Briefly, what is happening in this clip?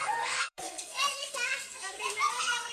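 Children's excited voices, shouting and calling out high over one another as they play.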